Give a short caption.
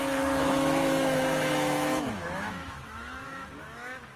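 Snowmobile engines revving hard.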